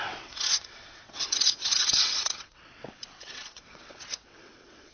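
Via ferrata lanyard carabiners clinking and scraping against the steel cable and rock fittings, in a cluster of sharp metallic jingles about one and a half seconds in, after a brief hiss at the start.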